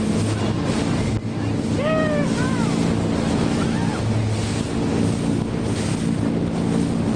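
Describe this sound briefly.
Motorboat engine running steadily under way, with wind buffeting the microphone and water rushing past the hull.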